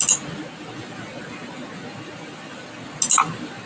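Computer mouse clicks: a quick double click right at the start, then a short burst of about three clicks a little past three seconds in.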